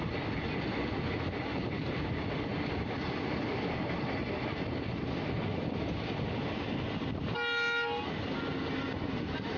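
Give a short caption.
Express train of ICF coaches running steadily at speed, with wheel-and-rail noise.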